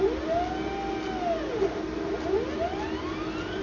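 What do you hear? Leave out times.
Glowforge laser cutter cutting cardboard: its fans hum steadily while the motors driving the laser head whine, rising and falling in pitch as the head speeds up and slows down.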